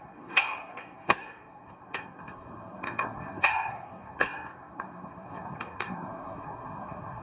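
Irregular light metallic taps and clicks, some with a short ring, as the phone knocks and scrapes against the inside of the BMW F30 340i's metal exhaust tip.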